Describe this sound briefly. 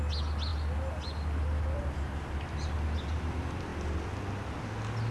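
Outdoor birdsong.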